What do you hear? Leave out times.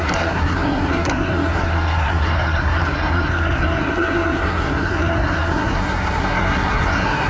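Case International tractor's diesel engine running steadily at idle.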